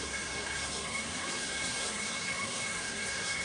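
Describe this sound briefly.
Loaded coal hopper cars rolling past, a loud steady rumble and clatter of steel wheels on rail.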